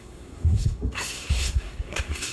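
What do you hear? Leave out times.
Hobby knife cutting and scraping thin white craft sheet on a tabletop: irregular short scratchy strokes and small clicks.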